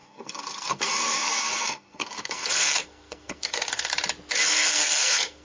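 Rotary dial of a 1958 RWT CB-49 bakelite telephone being dialled, digit after digit. Each time the dial runs back under its governor it makes a steady whirr with fine rapid clicking, and short pauses fall between the digits.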